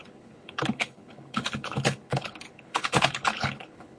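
Computer keyboard typing: a string of quick key clicks in short runs, starting about a second in and stopping just before the end.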